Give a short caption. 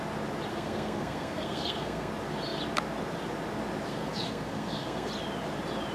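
Sparrows chirping: short, high, falling chirps repeated irregularly throughout, over a steady low hum.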